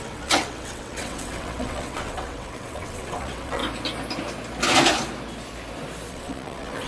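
Hydraulic excavators working on the demolition of a concrete building: a steady low engine rumble with a few sharp knocks and clanks of the bucket against concrete and debris, the loudest about four and a half seconds in.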